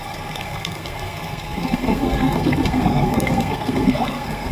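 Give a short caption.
Underwater sound of a scuba diver breathing through a regulator, heard through a GoPro housing.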